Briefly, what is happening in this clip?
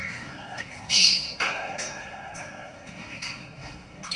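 A 24-day-old lovebird chick calling in a few short, harsh chirps.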